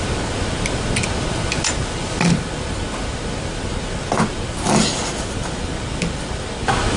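Scattered sharp clicks of a utility knife trimming a rubber screen-door gasket on an MDF board, with one solid knock a little past two seconds in as the knife is laid down on the board. A few lighter clicks and a short rustle of handling follow.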